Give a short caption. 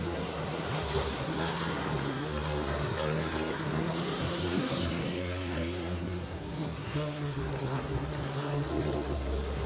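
Four speedway bikes' single-cylinder methanol engines racing round the track, their pitch repeatedly rising and falling as the riders open up on the straights and back off into the bends.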